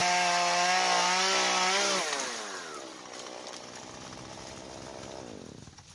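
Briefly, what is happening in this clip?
Two-stroke chainsaw at full throttle cutting into the trunk of a standing tree, its pitch wavering and stepping as the chain bites.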